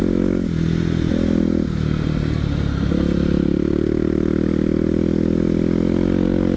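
Honda XR 250 Tornado's single-cylinder four-stroke engine running under way, recorded from on the bike. The engine note drops and picks up again several times in the first three seconds, then holds steady and slowly rises in pitch as the bike speeds up.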